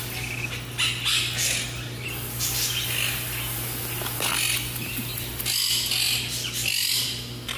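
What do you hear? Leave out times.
Pet parrots chirping and calling.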